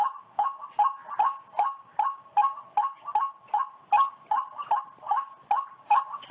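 White-breasted waterhen (ruak-ruak) calling: a monotonous, even series of short notes, about two and a half a second.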